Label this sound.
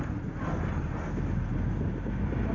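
vehicle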